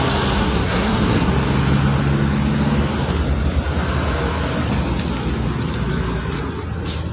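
Hino Ranger FL 260 JW truck's six-cylinder diesel engine idling steadily.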